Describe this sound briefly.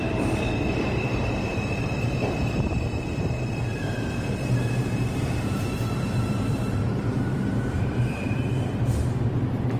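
R142 subway train pulling into an underground station and slowing to a stop. A steady rumble grows as it nears.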